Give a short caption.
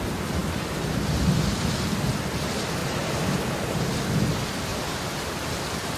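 Heavy rain pouring down steadily as an even hiss, with a low rumble that swells a couple of times.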